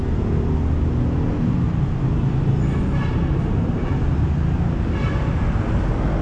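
Steady traffic noise of a busy city street: a continuous low rumble of passing motor vehicles.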